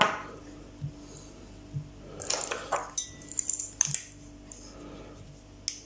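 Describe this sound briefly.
Scattered light clicks and clinks of small metal tools being handled at a fly-tying vise while a small UV torch is picked up to cure the resin on the fly.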